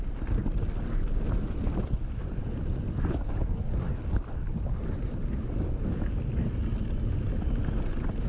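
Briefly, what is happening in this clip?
Heavy wind buffeting on the microphone and the rumble of a full-suspension mountain bike, an Orbea Occam AM H10, riding fast over a rough dirt trail. Several sharp knocks and rattles come as the bike hits bumps.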